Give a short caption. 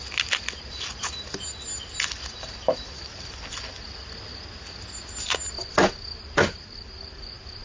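Crickets or other insects make a steady high-pitched drone throughout, with scattered light clicks.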